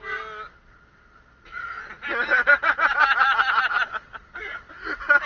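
A person's voice making rapid, repeated pitched syllables without clear words. It comes in three stretches: a short one at the start, a longer run of about two seconds, and another near the end. A faint steady whine runs underneath.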